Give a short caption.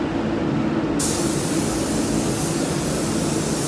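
Compressed-air spray gun hissing as it lays down a first coat of paint.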